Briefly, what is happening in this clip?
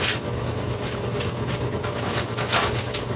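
Insects chirping in a steady, high-pitched, rapidly pulsing trill.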